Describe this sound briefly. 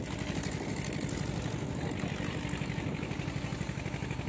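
The engine of a small boat running steadily under way, with a fast, even throb.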